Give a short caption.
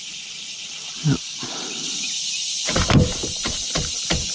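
Handling knocks on a plastic fishing kayak as a fish is held on a measuring board.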